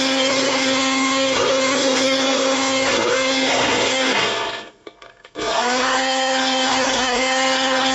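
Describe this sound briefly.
Electric hand mixer running at a steady pitch, its beaters whipping cream in a bowl.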